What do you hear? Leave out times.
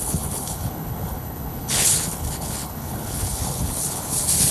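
Hot cast copper ingot sizzling in snow as it melts its way down.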